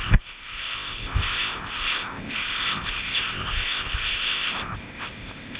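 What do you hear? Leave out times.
Wind buffeting the microphone and water rushing past the hull of a small motorboat under way at sea, a steady hiss that dips now and then, with a few sharp knocks as the hull meets waves.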